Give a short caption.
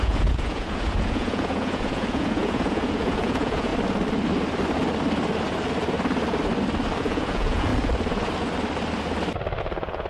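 Sikorsky HH-60G Pave Hawk twin-engine helicopter hovering low overhead, its rotors and engines running steadily, with deep gusty rumbles a few times.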